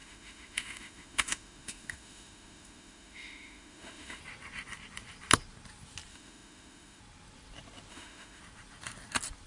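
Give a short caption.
A wide semicircular carving gouge pushed by hand through a strip of wood, scraping as it cuts, with sharp clicks as the chips break free.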